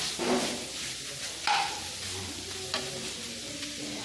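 Chicken pieces with tomatoes and capsicum sizzling in a frying pan on a gas burner as they are stirred with a spatula, with two sharp knocks of the spatula against the pan, the first, louder one under two seconds in and the second about three seconds in.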